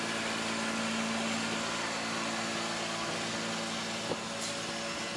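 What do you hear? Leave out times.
Steady running machinery: an even engine-like hum over a constant hiss, with a few light metallic knocks scattered through it.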